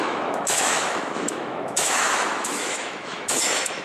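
Zastava M70 O-PAP AK-pattern rifle in 7.62x39 with a slant muzzle brake firing single shots, about one every second and a half. Three sharp cracks, with a fourth at the very end, each trailing off slowly.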